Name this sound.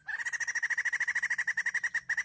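laughingthrush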